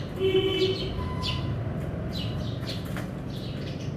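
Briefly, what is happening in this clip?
Sparrows chirping rapidly and without pause while feeding.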